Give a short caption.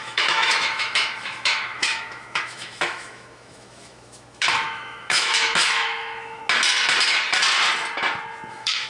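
Steel shelving frame being assembled: metal rails clanking together and knocked into place with a mallet, in rapid clusters of knocks that leave the metal ringing.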